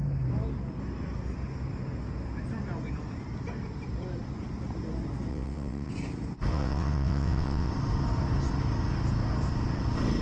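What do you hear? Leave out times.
A steady low engine hum with indistinct voices in the background.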